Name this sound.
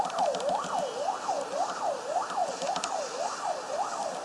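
siren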